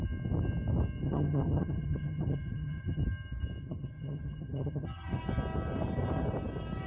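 Diesel locomotive horn sounding one long blast about four and a half seconds in, from the ore train approaching in the distance. Before it there is a low, uneven rumble and a few faint steady high tones.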